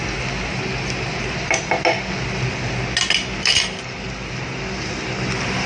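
Stir-fry of lamb, onion and bell peppers sizzling steadily in a nonstick pan, with sharp clinks of kitchen utensils against cookware: three quick ones about one and a half seconds in, and a cluster of several more about a second and a half later.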